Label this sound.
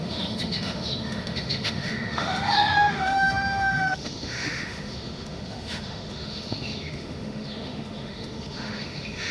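rooster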